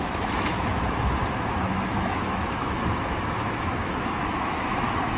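Steady wash of a flowing river and wind noise, with a single sharp click right at the start.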